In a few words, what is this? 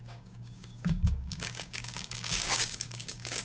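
card pack wrapper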